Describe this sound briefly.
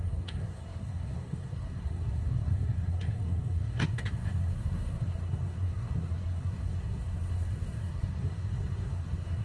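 A truck engine idling steadily with a low rumble.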